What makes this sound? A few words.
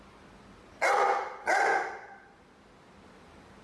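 dog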